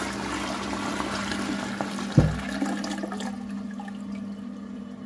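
Toilet flushing: water rushes into the bowl and swirls down the drain, fading steadily as the flush runs out. A single low thud comes about two and a half seconds in.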